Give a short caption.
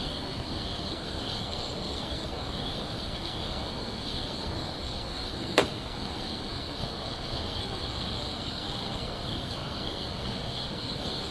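Insects chirping in a steady, rapidly pulsing trill over a low background hum.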